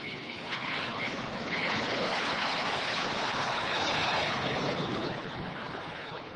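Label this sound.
jet engine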